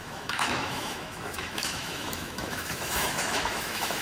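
Ice hockey rink during play: a steady hiss, a sharp knock with a ringing tail about half a second in, and several shorter clacks and scrapes after it.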